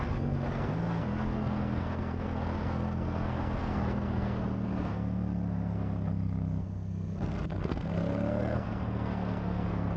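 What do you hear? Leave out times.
Yamaha MT-07's parallel-twin engine running through a Mivv Delta Race exhaust while being ridden.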